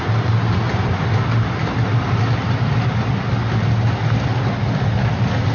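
OO gauge model diesel multiple unit running on DC track: a steady electric motor hum with the rolling noise of its wheels on the rails.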